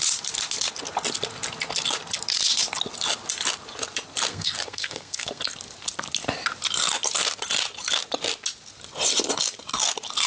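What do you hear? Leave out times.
Close-miked crunching and crackling of small whole spicy crabs, their shells cracked apart by hand and chewed, with brief pauses between bites.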